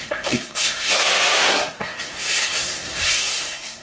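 Rustling and shuffling of a man in a tracksuit and slides getting down onto a laminate floor: a loud rustle lasting about a second near the middle, then softer rustles and a dull thump as he lands in a push-up position.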